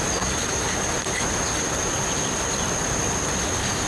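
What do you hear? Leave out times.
Insects trilling steadily in one high, unbroken tone.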